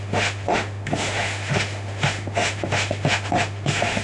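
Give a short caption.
Wooden spoon creaming soft low-fat spread and caster sugar in a plastic mixing bowl.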